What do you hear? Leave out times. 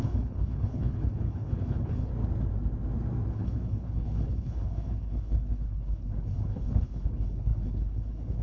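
A car being driven steadily, a low engine and road rumble.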